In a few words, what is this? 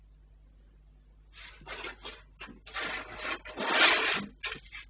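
dog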